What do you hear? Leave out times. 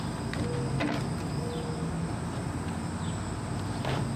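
Handling knocks as a portable sewing machine is lifted out of a pickup bed and set down on a wooden table.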